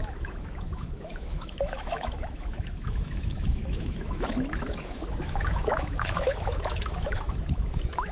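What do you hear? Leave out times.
Shallow, muddy water splashing and trickling around someone wading, with scattered small splashes.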